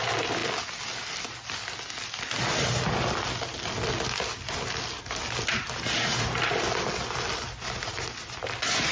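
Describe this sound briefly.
Hands squeezing, scooping and crumbling packed powdered gym chalk mixed with cornstarch, making an irregular crunching, crackling sound as the clumps compress and break apart.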